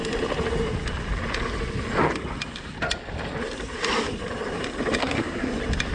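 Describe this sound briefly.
Mountain bike descending a dry dirt trail: steady wind rush on the action-camera microphone over tyre noise on dirt, with frequent rattles and knocks from the bike over bumps.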